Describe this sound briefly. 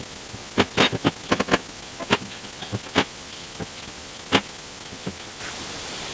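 Irregular light clicks and taps of a steel part being handled, turned and wiped with a rag on a metal workbench, about a dozen in all.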